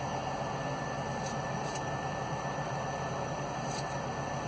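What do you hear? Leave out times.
Steady low hum and hiss inside a truck cab, with a few light clicks as a knife is wiped clean and utensils are handled.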